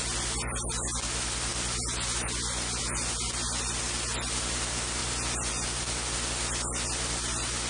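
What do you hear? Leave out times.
Steady electrical hiss with a low mains hum: the recording's noise floor, with no other sound standing out.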